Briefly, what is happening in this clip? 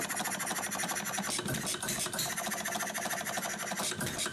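Quarter-scale model of a 1905 air-cooled Domestic side-shaft hit-and-miss engine running, with a rapid mechanical clatter of its valve gear and moving parts.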